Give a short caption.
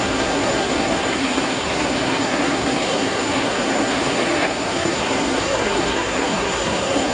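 Steady cockpit noise of a Boeing 737 on final approach: its jet engines at approach power mixed with airflow over the fuselage, with a thin high-pitched whine above it.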